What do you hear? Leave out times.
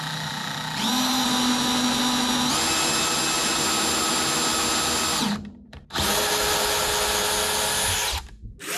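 Craftsman cordless drill with a 1/8-inch bit drilling pilot holes into a wooden workbench top.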